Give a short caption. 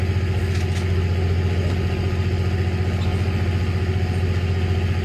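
Fishing boat's engine idling steadily, a low even drone with a fast regular pulse.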